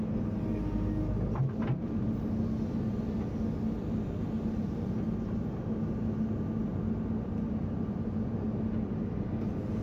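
JCB backhoe loader's diesel engine running steadily under load while the backhoe arm works, heard from inside the cab. Two short knocks come through, one about one and a half seconds in and one near the end.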